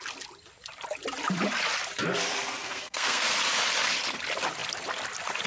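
Water poured from a metal bowl splashing into a metal basin of sweet potatoes. The pour starts suddenly about two and a half seconds in and runs as a steady rush over hands rubbing the potatoes. Before it come a few light knocks and clatters of the bowl being dipped and handled.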